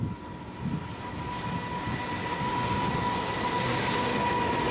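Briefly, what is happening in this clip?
A freight train of container wagons and tank wagons rolling past on an electrified line.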